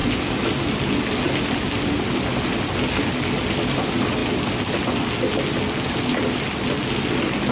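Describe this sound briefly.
Steady rain falling on dense leafy vines, an even hiss of drops.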